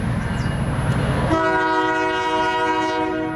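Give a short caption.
End-cab diesel switcher blowing its multi-chime horn in the grade-crossing pattern, long, long, short, long, over the steady rumble of its diesel engine. After the last blast it rolls past with a fast repeated metallic ringing and clicking.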